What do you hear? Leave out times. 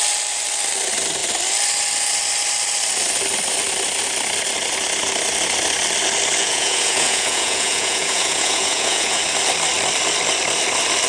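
Saker battery-powered mini electric chainsaw running.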